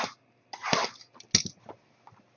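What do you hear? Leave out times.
Plastic shrink wrap being ripped and crinkled off sealed trading-card boxes.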